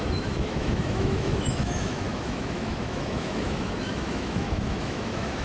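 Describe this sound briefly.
Empty coal cars of a freight train rolling past, a steady rumble of wheels on the rails.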